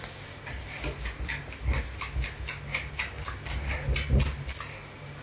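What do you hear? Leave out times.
Kuvasz puppy panting faintly in a quick, even rhythm, with a few soft low bumps.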